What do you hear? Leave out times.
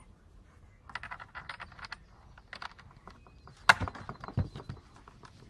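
Plastic and metal parts of an Alpina A 305 petrol chainsaw being handled and fitted together during assembly: irregular clicks, knocks and clatter.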